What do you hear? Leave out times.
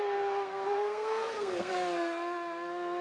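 Racing sport motorcycle's engine held at high revs.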